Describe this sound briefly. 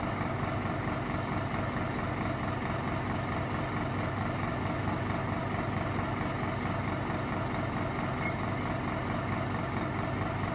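Multirotor drone's motors and propellers whirring at a steady pitch throughout, with no change in speed.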